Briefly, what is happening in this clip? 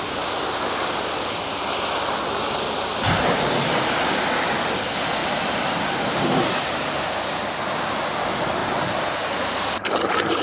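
Steady hiss of pressure-washer water spray.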